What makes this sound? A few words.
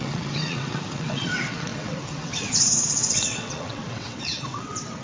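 animal calls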